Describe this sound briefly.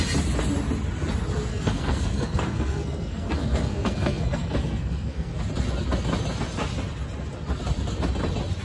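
Freight cars rolling past at close range: a steady rumble of steel wheels on rail, with rapid clickety-clack as the wheels pass over rail joints.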